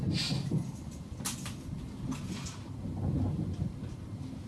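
Class 700 'Desiro City' electric multiple unit running, heard from inside the passenger saloon: a steady low rumble with a few sharp knocks and rattles in the first couple of seconds.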